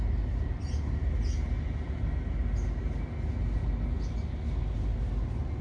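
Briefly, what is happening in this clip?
Steady low rumble of a ship's engines and machinery, with a faint steady whine and scattered light ticks.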